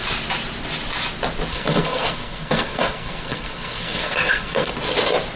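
Scattered light knocks and clinks of objects being handled and set down in a workshop room, the sharpest knock about halfway through, over a faint steady hum.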